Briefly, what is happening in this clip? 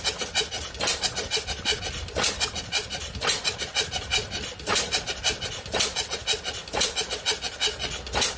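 1908 Madison 1 hp stationary engine running, a steady, rapid clatter of mechanical clicks and knocks that repeats evenly throughout.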